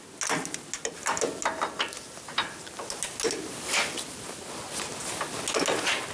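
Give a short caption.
Torque wrench on the brake caliper bracket bolts, tightening them to 130 foot-pounds: a string of sharp metallic clicks and clinks as the wrench is fitted to each bolt and pulled.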